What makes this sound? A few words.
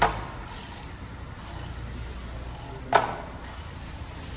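mudguard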